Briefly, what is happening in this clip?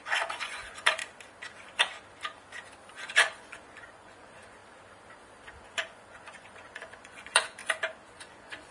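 Irregular light clicks and taps of a small metal tool and plastic parts being handled at the rice grinder motor's wiring connectors.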